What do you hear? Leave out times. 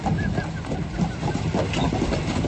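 Hooves of a horse team clopping irregularly on a wet, muddy road as a horse-drawn cart approaches.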